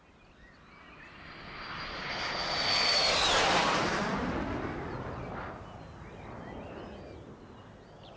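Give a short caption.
A jet engine passing at speed.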